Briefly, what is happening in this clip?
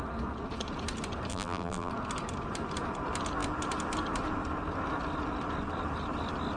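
Fat-tire e-bike with a direct-drive hub motor riding along: a steady rumble of tyres and wind with a hum, and irregular clicking throughout.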